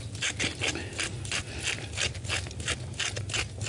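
Hand spice mill being twisted to grind salt and pepper, a steady run of short, crisp grinding strokes, about three or four a second.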